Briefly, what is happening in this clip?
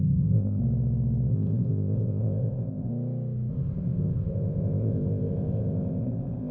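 2020 Subaru STI's turbocharged 2.5-litre flat-four through a Remark axle-back exhaust, heard right at the tailpipes.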